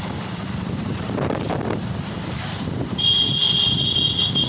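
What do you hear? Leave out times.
Road traffic heard from a motorcycle in slow city traffic: a steady engine and traffic rumble.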